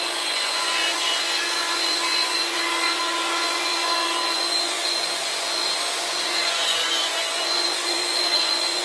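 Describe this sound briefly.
CNC router's spindle motor running at a steady high speed, a constant whine.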